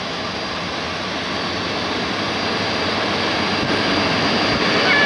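Train arriving with an EP07 electric locomotive: a steady rushing and rolling noise that slowly grows louder, with a thin high whine throughout. About four and a half seconds in, high squeals begin and slide slowly down in pitch, the wheels or brakes squealing as it slows.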